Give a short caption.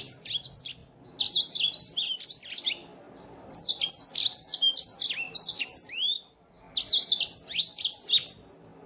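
Grey singing finch singing.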